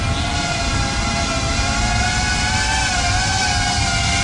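FPV quadcopter's motors and propellers whining at a fairly steady pitch, the tone wavering and dipping briefly a little past halfway, over a low rumble.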